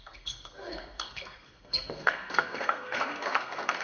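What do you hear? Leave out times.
Table tennis ball clicking back and forth off bats and table in quick rallies.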